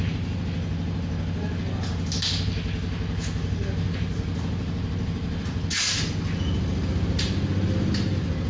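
A vehicle engine running steadily with a low, even drone, with a few short hisses on top; the loudest hiss comes about six seconds in.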